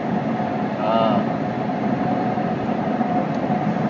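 Steady low rumble and hiss of road noise inside a moving car, with a brief vocal sound about a second in.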